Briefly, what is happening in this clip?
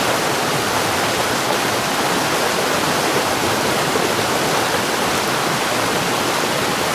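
Water falling at a rapid rate underground.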